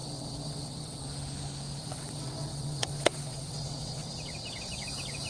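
Evening insect chorus: a steady, high, even buzzing drone, with a low steady hum beneath it. Two sharp clicks come close together a little after two and a half seconds in.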